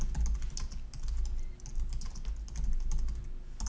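Typing on a computer keyboard: a line of quick keystrokes, over a steady low hum.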